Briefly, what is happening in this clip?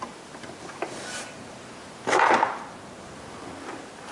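Light clicks and taps of metal as a new ignition coil is seated and its mounting bolts are started by hand.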